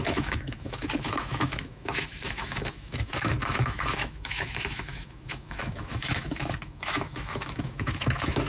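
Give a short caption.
Photocards and plastic sleeves being handled in a binder: irregular light clicks and taps with crinkling of plastic.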